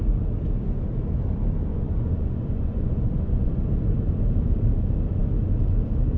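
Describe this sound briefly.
2022 Ford F-150 Lightning electric pickup driving, with no engine note.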